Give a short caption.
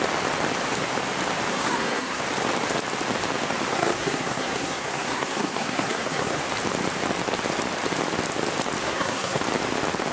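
Heavy rain pouring down steadily, a dense, even hiss of drops that doesn't let up.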